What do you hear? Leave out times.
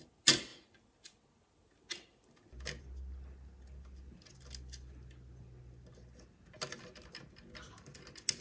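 Small clicks and taps of a screwdriver and stiff copper wires on the plastic body and terminal screws of an electrical outlet being wired, some in quick clusters.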